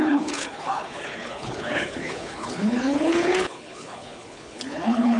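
Men's long, drawn-out shouted calls in a bullring, calling the young Camargue bull to draw its charge. There are three calls: one at the start, a second about two and a half seconds in that rises in pitch, and a third near the end.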